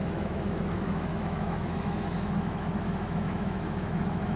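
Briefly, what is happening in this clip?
Wet hand-sanding of primer-filler on a Peugeot 203 body panel with a long sanding block.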